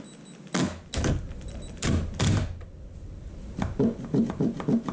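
Hard knocks and thunks from handling a Duramax diesel fuel filter housing clamped in a steel bench vise: four loud knocks in the first two and a half seconds, then softer knocks coming faster.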